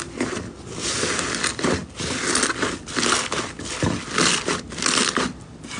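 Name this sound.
slime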